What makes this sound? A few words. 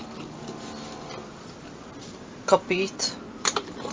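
spice container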